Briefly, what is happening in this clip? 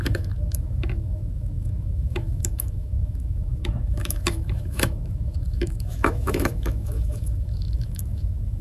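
Scattered small clicks and taps as gloved fingers press the screen's flex-cable connectors onto the iPhone X logic board, over a steady low hum.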